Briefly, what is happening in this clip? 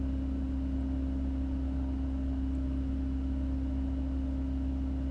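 Reef aquarium equipment humming steadily, a constant low tone over a faint hiss.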